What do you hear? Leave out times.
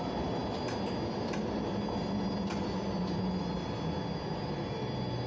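Baltimore Metro SubwayLink train heard from inside the car as it slows into a station: rumbling wheel and rail noise with a whine that falls in pitch as the train brakes, and a few sharp clicks over track joints.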